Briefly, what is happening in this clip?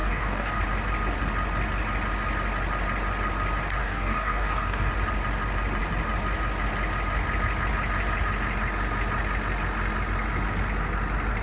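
Work truck's engine idling steadily, heard from inside the cab: an even low drone with a thin steady whine above it.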